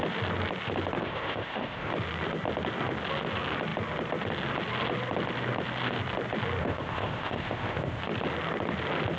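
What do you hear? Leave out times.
Fireworks display: many sharp bangs and crackles from bursting aerial shells in quick, irregular succession.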